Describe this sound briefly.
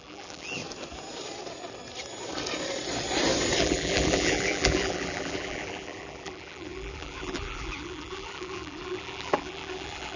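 Electric drive motor and gearbox of a Traxxas TRX-4 Ford Bronco RC crawler whining as it crawls.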